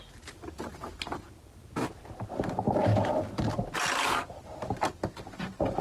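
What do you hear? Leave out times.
Hands handling a paper booklet and a plastic blister pack on a cutting mat: scattered rustles and light taps.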